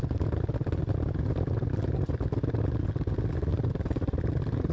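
Loud, steady low rumble of outdoor noise with a fast flutter.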